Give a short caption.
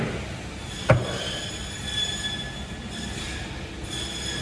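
Boning knife and lamb shoulder bones knocking against a cutting board during deboning, with about six sharp knocks. A steady high-pitched machine whine and a low hum come and go behind them.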